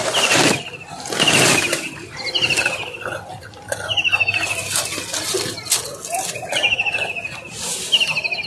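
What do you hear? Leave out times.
Soft rustling and crinkling, in scattered sharp crackles, as biscuits are handled and handed to langurs.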